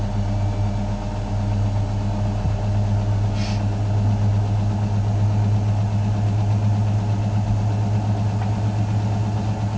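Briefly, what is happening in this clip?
Hotpoint WMFUG 942 washing machine spinning its drum at a steady speed during an intermediate spin: an even motor hum.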